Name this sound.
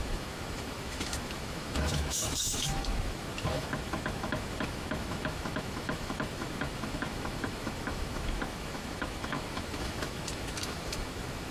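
clicking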